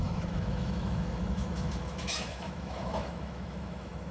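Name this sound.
excavator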